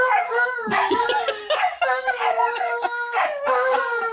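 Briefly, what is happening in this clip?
An Alaskan malamute and a husky howling together in long, wavering, overlapping howls.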